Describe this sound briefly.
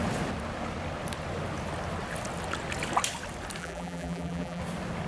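Steady rush of flowing stream water, with a few brief faint clicks.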